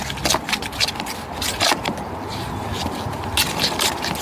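Metal spoon stirring slime mixture in a plastic container, with a few irregular clicks and scrapes as it knocks against the sides and bottom.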